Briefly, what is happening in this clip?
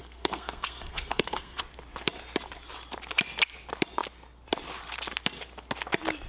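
A basketball bouncing on asphalt and sneakers scuffing and running, heard as many sharp, irregular knocks.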